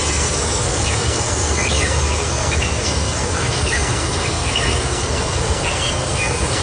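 Outdoor ambience: small birds chirping now and then over a steady low rumble, with a faint high hiss that breaks off briefly a few times.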